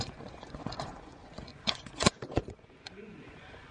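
Christmas decorations and a plastic storage bin being handled: scattered clicks and light knocks of plastic, with two sharper knocks close together about two seconds in.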